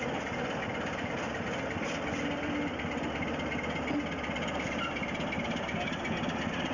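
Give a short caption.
Class 47 diesel locomotive's Sulzer twelve-cylinder engine running as it hauls coaches, growing steadily louder as it comes closer and passes.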